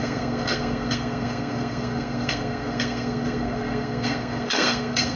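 Knife cutting through a baked cassava pone loaf on a ceramic plate: faint scrapes and light clicks, then a sharp clink about four and a half seconds in as the blade meets the plate, with a smaller one just after. A steady hum runs underneath.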